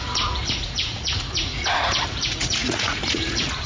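Shallow muddy water splashing as hands grab at fish, with a rushing splash about two seconds in and a few sharp knocks a second later. Behind it, a high chirp repeats about four times a second.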